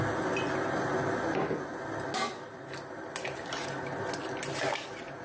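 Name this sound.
ladle and pot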